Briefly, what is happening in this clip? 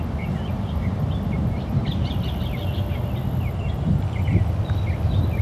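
Distant low rumble of a departing Boeing 737-800's CFM56-7B jet engines as it climbs away.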